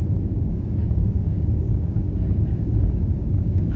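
Steady low rumble of an Airbus A321neo's engines and rushing air, heard from inside the cabin during the climb shortly after takeoff.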